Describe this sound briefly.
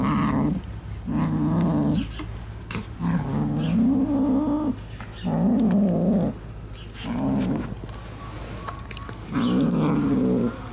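Grey kitten growling over the meat it is eating from a hand.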